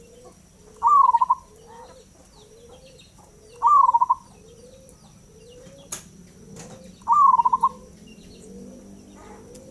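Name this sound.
zebra dove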